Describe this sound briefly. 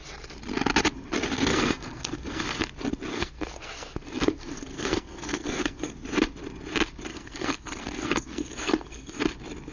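Close-up crunchy bites into dry, powdery snowballs of refrozen ice, with chewing between the bites.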